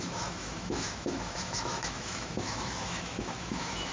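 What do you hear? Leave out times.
Felt-tip marker writing on a whiteboard: faint, irregular taps and short strokes as numbers and letters are written.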